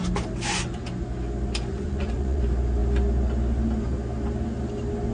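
Light handling noise as a bipod is screwed by hand onto the adapter stud under a rifle's fore-end: a few small clicks near the start and another near the end, over a low rumble that swells in the middle.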